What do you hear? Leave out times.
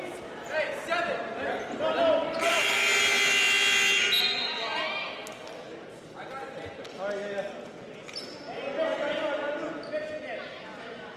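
Indoor basketball game in a gym hall: players' and spectators' voices echoing, with a ball bouncing on the hardwood.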